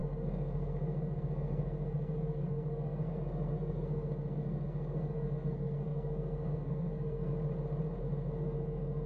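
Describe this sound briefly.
New Holland T6.155 tractor's six-cylinder 6.7-litre FPT diesel engine running steadily while the tractor is driven slowly.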